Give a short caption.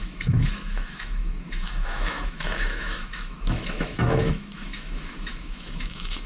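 Hand-turned spiral potato cutter being twisted through a raw potato: faint, irregular crunching and scraping of the blade in the potato, with two louder soft knocks.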